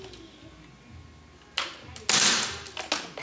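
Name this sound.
airsoft gun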